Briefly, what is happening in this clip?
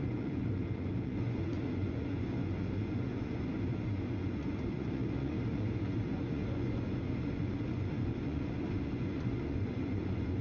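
Cabin noise of a Boeing 737-800 in flight on approach, heard at a window seat beside the wing: the steady drone of its CFM56-7B turbofan engines and the airflow, even and unchanging, with a low hum and a few thin steady tones above it.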